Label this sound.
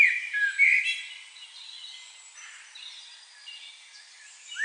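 bird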